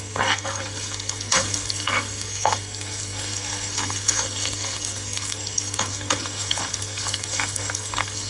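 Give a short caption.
Tomato pieces sizzling steadily in a nonstick frying pan while a metal spoon stirs them, scraping across the pan and tapping sharply against it now and then.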